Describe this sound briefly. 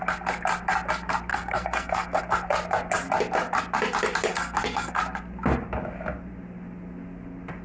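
Fork beating raw eggs in a plastic tub.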